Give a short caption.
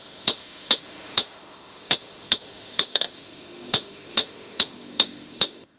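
Hand hammer striking red-hot spring steel on a steel post anvil.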